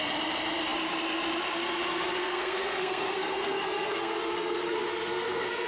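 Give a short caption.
Tsukuba Express TX-1000 series electric train pulling out of an underground station. Its traction motors whine in a steadily rising pitch as it picks up speed, over the rolling noise of the cars passing the platform.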